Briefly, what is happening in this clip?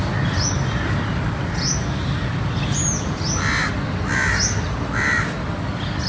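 Birds calling in the open air.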